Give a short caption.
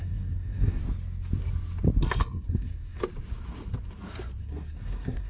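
Scattered light metal knocks and clicks as parts are handled and pushed around in a truck diesel engine's fuel-pump area, over a steady low hum.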